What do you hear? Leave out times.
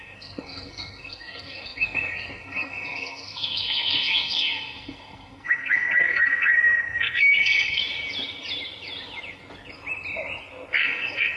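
Small songbirds singing.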